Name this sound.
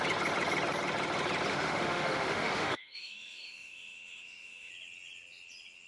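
engine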